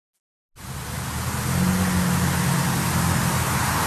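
Road traffic: a steady vehicle engine hum that comes in about a second in, after a moment of silence.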